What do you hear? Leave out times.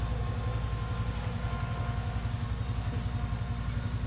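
Compact diesel tractor engine running steadily under load as it drags a back blade to grade a dirt road.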